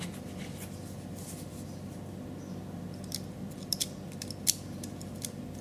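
Tiny sharp metallic clicks and ticks from the action of a 1:3.5-scale miniature Mauser 98k rifle as its small parts are pressed with a wooden toothpick. A few faint ticks come first, then a run of crisper clicks about three to five seconds in, the loudest near the end.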